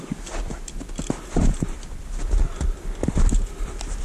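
Footsteps of a hiker walking on firm old snow and loose rock, crunching and scuffing in an uneven rhythm, with the heaviest steps about one and a half and three and a half seconds in.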